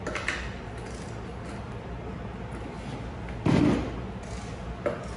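Plastic double-diaphragm pump air-chamber assembly tipped onto its side and set down on a table with one loud clunk about three and a half seconds in, with a few light clicks of parts being handled around it.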